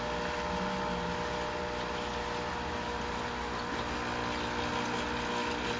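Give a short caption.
Nespresso capsule machine's pump humming steadily with a buzz after the brew button is pressed, pushing Red Bull from the reservoir through the vanilla capsule before the drink starts to run.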